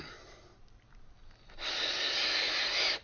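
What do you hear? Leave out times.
A person exhaling a cloud of e-cigarette vapour.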